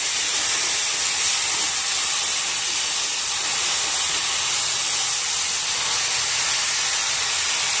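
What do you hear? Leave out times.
Steady hiss of steam around narrow-gauge locomotives.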